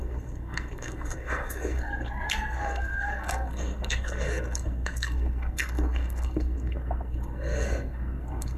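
Close-up chewing of a mouthful eaten by hand, with many small crisp crackles from crispy batter-fried tempe gembus.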